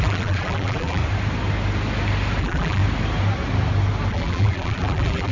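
Passenger excursion boat's engine running with a steady low drone, mixed with wind and water noise as the boat moves.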